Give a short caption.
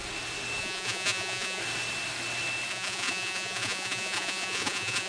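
A machine running steadily: an even rushing hiss with a constant high-pitched whine and a low hum underneath, like a motor-driven blower or pump.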